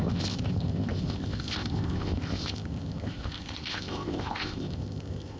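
Kayak paddle blades dipping and splashing in the water, a short splash roughly once a second, over a low rumble.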